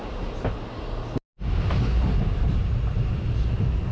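Interior noise of a moving Indian Railways sleeper-class coach: the steady rumble of the running train on the track. A cut about one and a half seconds in leaves a brief gap, after which the running noise is louder.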